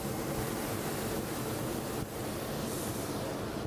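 Hot air balloon's propane burner firing close overhead: a loud, steady blast with no break.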